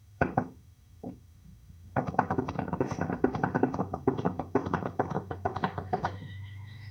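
Wooden hopping-bunny gravity toy walking down a sloped chipboard ramp: after two single knocks, its pivoting leg and body clack against the board in a rapid run of wooden knocks, several a second, for about four seconds, stopping when it reaches the bottom.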